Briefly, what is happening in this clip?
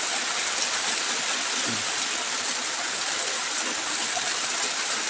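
Steady rushing of flowing water, an even background wash with no change in level.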